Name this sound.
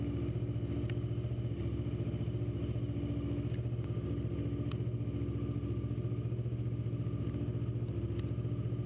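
motorcycle engine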